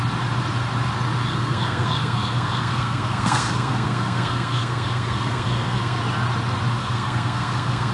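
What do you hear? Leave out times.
Outdoor arena ambience under a steady low hum, with faint background voices and a few sharp clicks.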